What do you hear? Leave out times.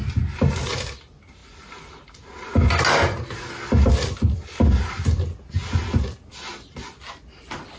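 Chocolate chips tipped into muffin batter in a mixing bowl and folded in with a spatula: a few scattered knocks and scrapes against the bowl.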